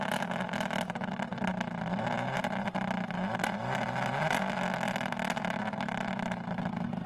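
Rally car's engine revving repeatedly in rising surges, then held at a steadier pitch, as the car sits stuck in snow and mud off the road, trying to drive out.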